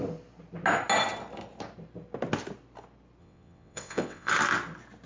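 Mondial blender's plastic jar and lid being handled and lifted off the motor base: a handful of plastic knocks and clatters, the loudest about four and a half seconds in.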